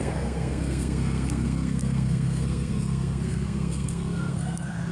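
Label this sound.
engine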